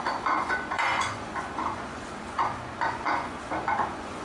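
Hand kneading a soft, mashed rice mixture in a glass dish, with irregular knocks and clinks against the glass, the loudest about a second in.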